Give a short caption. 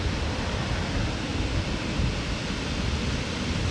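Sea surf: small waves breaking and washing up a sandy beach, a steady rushing noise with no separate crashes.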